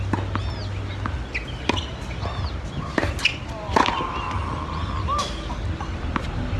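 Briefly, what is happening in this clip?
Tennis ball bouncing on a hard court and being struck by a racket on serves.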